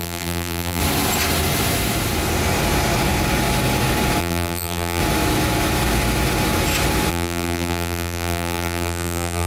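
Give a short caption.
Grinding machine running steadily as engine valves are ground, its wheel under a flood of milky coolant.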